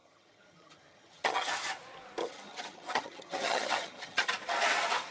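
Rough, rasping noise of snow in a blizzard, fading in and then coming in loud, uneven bursts from about one and a half seconds in.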